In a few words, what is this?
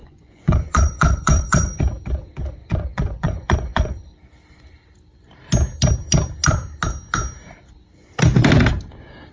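hammer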